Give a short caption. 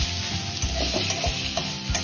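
Mashed cauliflower-stalk paste sizzling in a metal pan while a steel spatula stirs and scrapes it across the pan's surface, with a steady frying hiss and irregular scraping clicks.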